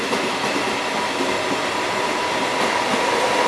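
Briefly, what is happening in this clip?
Trenitalia regional train of MDVE coaches hauled by an electric locomotive, pulling out and gathering speed as it rolls past the platform, with wheels clacking over the rail joints.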